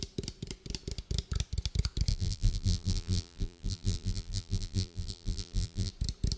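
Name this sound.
tapping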